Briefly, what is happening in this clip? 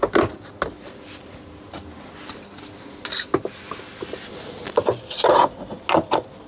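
Hands handling and fitting the plastic switch panel and handle housing of a Makita UD2500 garden shredder: an irregular scatter of light plastic clicks, knocks and scrapes.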